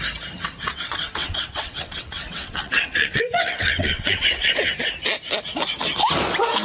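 Laughter: quick, repeated snickering and chuckling, with a short rush of noise near the end.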